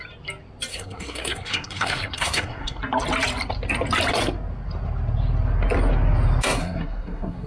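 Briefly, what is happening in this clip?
Coconut milk pouring from a carton into a stainless steel pot, with knocks and clinks as the carton and pot are handled.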